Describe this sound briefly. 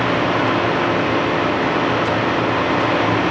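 Steady drone of running machinery: an even hum with a noisy wash over it that does not change.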